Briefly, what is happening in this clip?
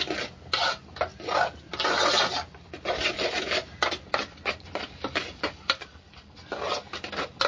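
Metal spoon stirring thick polenta in an aluminium pot, scraping against the sides and bottom in repeated, uneven strokes; the cornmeal has just thickened.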